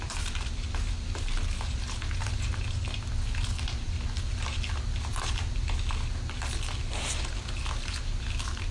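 White glue thickened with iron filings being stirred with a plastic spoon in a plastic bowl: irregular wet squelching and scraping clicks as the spoon works the mix against the bowl, over a steady low hum.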